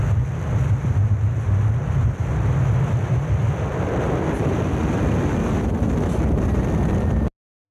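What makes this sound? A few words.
wind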